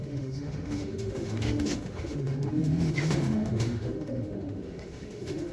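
Domestic flying pigeons cooing, low wavering coos that come and go and overlap. A few short clicks sound about two and three seconds in.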